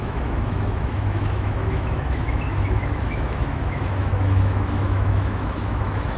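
Steady high-pitched drone of insects, two thin unbroken tones, over a low, even rumble of road traffic.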